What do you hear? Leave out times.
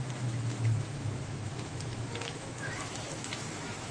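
Hot oil sizzling and crackling steadily as battered mixed-vegetable pakoras deep-fry in a pan.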